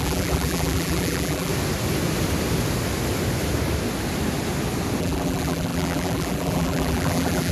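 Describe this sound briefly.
Fast mountain stream rushing over boulders in whitewater rapids: a steady, even wash of water noise.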